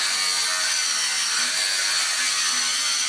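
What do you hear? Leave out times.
Angle grinder grinding into the rusted steel rear crossmember of a Toyota Land Cruiser, a loud steady high-pitched grinding.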